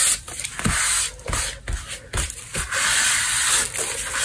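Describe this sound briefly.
Paper towel and hands rubbing and smoothing a sheet of 65-pound kraft cardstock glued onto a folio base. It is a faint, scratchy back-and-forth rubbing that presses the liner down and spreads the wet adhesive underneath.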